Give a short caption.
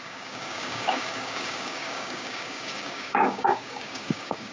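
Milk sizzling quietly in a hot frying pan of sautéed broccoli, leek and onion coated in flour.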